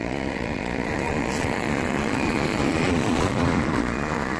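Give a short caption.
Motor vehicle noise.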